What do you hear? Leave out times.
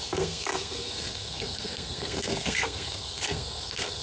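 Scattered clicks, taps and scrapes of a plastic in-channel wind deflector being flexed and worked into a van door's window channel by hand.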